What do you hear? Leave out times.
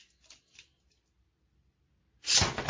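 A few small plastic clicks as a Beyblade Burst top is fitted into a string launcher.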